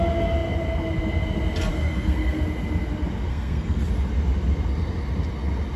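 Class 377 Electrostar electric multiple unit arriving and slowing over a steady rumble. Its whine falls slowly in pitch and fades out about three seconds in, with a thin, steady high squeal above it.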